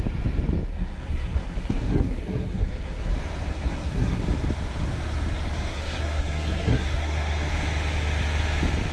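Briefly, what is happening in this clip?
Freightliner semi-truck's diesel engine running at low speed as it pulls a refrigerated trailer past, a steady low drone that grows louder as the rig comes closer.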